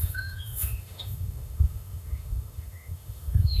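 Several faint, brief bird chirps over a low, gusty wind rumble on the microphone.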